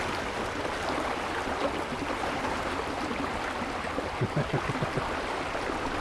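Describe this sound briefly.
Shallow river water flowing fast along a flooded street: a steady rushing hiss of moving water.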